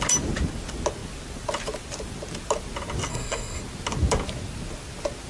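A handful of light, irregular clicks and taps from hands working the wires and terminals of a doorbell transformer on a junction box.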